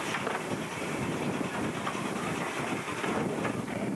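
Glenelg H class tram rolling on its rails with a steady rumble and a few clicks from the wheels. The sound changes abruptly near the end.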